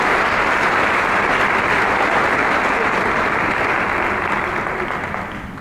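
Audience applauding, the applause dying away over the last second or two.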